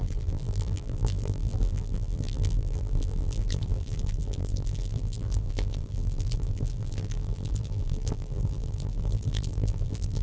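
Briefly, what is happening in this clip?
Fire crackling: many small, sharp pops and crackles scattered over a steady low rumble.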